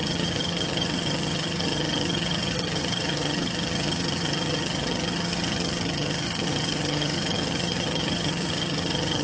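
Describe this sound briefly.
Film projector running steadily: a constant mechanical whirr with several steady tones in it.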